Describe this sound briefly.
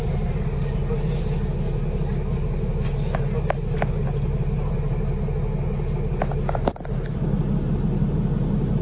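Cabin sound of a NEFAZ-5299 city bus running: a steady low engine and road rumble.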